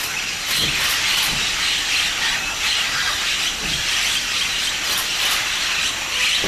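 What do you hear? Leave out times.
A large flock of blue-headed parrots calling together while feeding on a clay bank: a continuous din of many overlapping high-pitched squawks and squeals.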